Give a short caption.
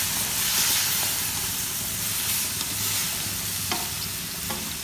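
Chopped meat sizzling as it is stir-fried in a metal wok.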